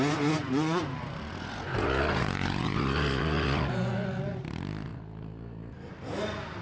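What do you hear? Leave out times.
KTM 65 two-stroke youth dirt bike being ridden.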